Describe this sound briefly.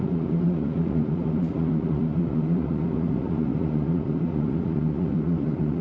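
Matterhorn Gotthard Bahn rack-railway train running down the cogwheel section, a loud steady hum with several held tones from the drive and rack.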